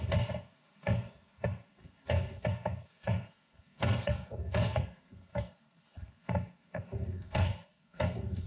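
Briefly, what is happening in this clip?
A raw steak being pressed, patted and rolled on a wooden board to pick up loose seasoning rub.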